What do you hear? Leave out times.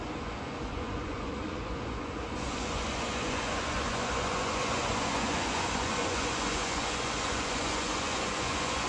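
Solar panel dismantling line machinery running: a steady mechanical din with a faint constant hum.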